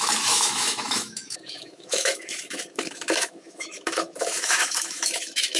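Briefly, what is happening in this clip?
Hard objects being handled on a work table, with clinks and knocks.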